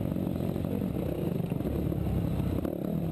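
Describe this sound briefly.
Dirt bike engine running under throttle along a gravel trail, its revs repeatedly climbing and dropping.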